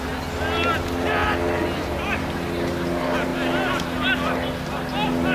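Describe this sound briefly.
A motor hums steadily.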